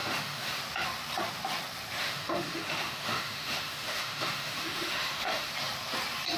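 A spatula stirring and tossing sem (flat beans) and carrots in a stainless-steel kadhai, with separate scrapes and taps against the pan every second or so over a faint sizzle as the freshly added spice powders fry.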